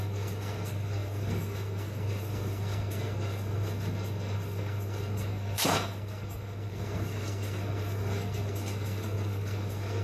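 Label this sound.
arrow impact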